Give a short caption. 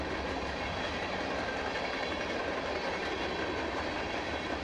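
Norfolk Southern grain train at a grade crossing.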